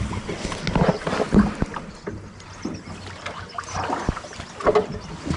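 Irregular water splashes and light knocks at a small boat on a river, with a faint low hum underneath.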